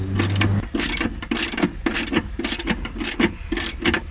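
Socket ratchet on an extension clicking in a steady run, about four clicks a second, as it loosens the battery hold-down bracket bolt.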